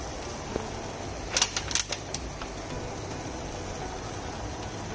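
Chicken simmering in sauce in a pan, a steady low hiss, with a few sharp clicks of kitchen tongs against the pan about one and a half seconds in.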